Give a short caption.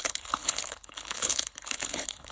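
Hands squeezing and kneading a crunch slime packed with bingsu beads and microbeads, giving an irregular stream of crackling and popping.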